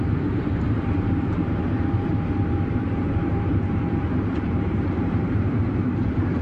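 Sealink passenger ferry's diesel engines running steadily while it lies alongside the pier, a low, even drone with a faint steady whine above it.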